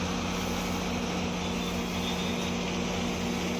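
GO Transit bilevel passenger coaches rolling past on the rails: a loud, steady rumble of wheels on track with a steady low hum underneath.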